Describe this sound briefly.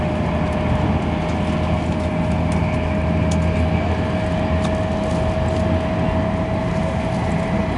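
E2-series Shinkansen heard from inside the passenger cabin while running: a steady low rumble, with a whine that rises slowly in pitch as the train gathers speed.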